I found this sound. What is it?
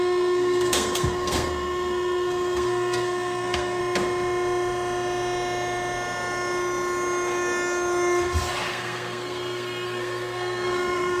Soundscapes > Indoors
recorded the baler with my iPhone again at work. Who knows, maybe I'll do a 4th. But only if it was super full and could give a more interesting sound than these 3.
box, cardboard, crushing